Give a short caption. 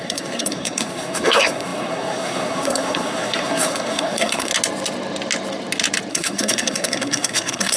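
Scattered clicks and light rattles, often in short clusters, of a hand working plastic trim and fasteners by feel behind a pickup truck's front bumper.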